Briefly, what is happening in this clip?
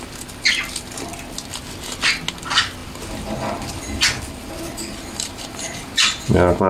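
A young hamster scratching and digging in the sand of its sand bath.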